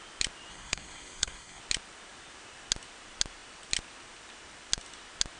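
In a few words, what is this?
ticking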